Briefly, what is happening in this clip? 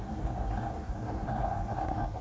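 Steady hum over a low rumble.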